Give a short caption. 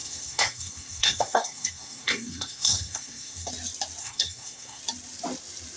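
Rice and red lentils frying in hot spiced oil in a wok, sizzling with scattered sharp crackles and pops.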